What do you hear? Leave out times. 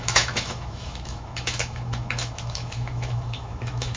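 Pokémon trading cards being flipped through by hand: scattered, irregular light clicks and flicks of card sliding on card, over a faint steady low hum.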